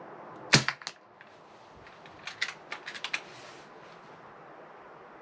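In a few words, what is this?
air rifle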